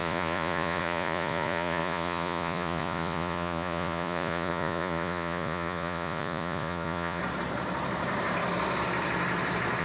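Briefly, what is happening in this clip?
Caterpillar 3126 inline-six diesel engine of a Ford F650 service truck idling steadily.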